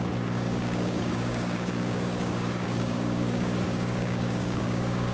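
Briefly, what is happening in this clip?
Piston aircraft engine on a test-stand trailer, fitted with a Rotec throttle-body injection unit, running a propeller.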